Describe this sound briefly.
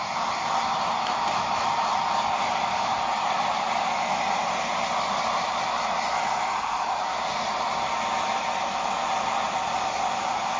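Handheld hair dryer running steadily, blowing air to dry a wet dog's fur after a bath: a rush of air with a thin high whine.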